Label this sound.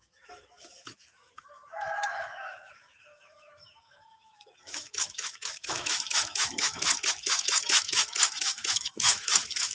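rooster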